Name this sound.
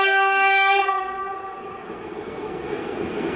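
freight train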